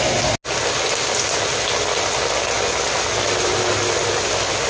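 Battered sweet potato strips deep-frying in a wok of hot oil: a steady sizzle with a few faint crackles, broken by a brief dropout about half a second in.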